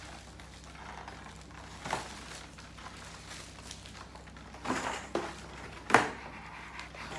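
Clear plastic wrapping crinkling as it is pulled off a flat panel, with a few sharper crackles, the loudest about six seconds in.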